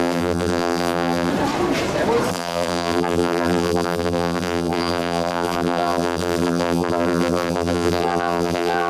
Mitte, Berlin, Germany - u bahn